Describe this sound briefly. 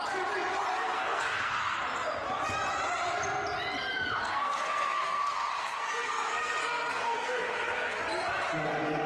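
Basketball dribbled and bouncing on a hardwood gym floor, over constant shouting and chatter from players and spectators, echoing in a large gym.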